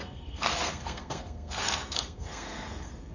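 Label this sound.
paintbrush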